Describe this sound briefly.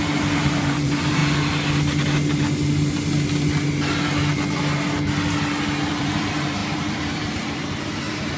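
Galvo CO2 laser engraving machine running as it marks an MDF panel: a loud, steady machine hum with one strong low tone, over a hiss of moving air.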